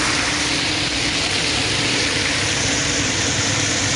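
Fish deep-frying in a large karahi of hot oil: a steady sizzle over a constant low rumble.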